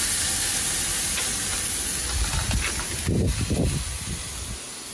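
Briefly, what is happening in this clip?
An oiled half tuna sizzling on a hot gas-grill grate: a steady hiss that starts just after the fish goes down and slowly fades.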